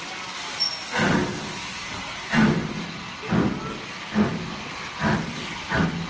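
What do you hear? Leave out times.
Saddle-tank steam locomotive starting away with its train. A steady hiss of steam.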